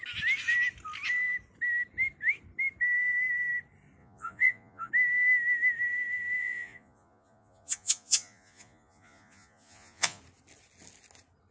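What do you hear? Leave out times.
A person whistling to call foxes in to be fed: a run of short chirpy whistles with quick upward slides.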